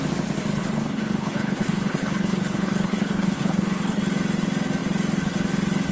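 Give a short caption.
Modified Predator single-cylinder four-stroke engine running steadily just after a restart.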